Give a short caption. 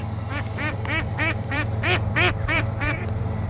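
A duck quacking.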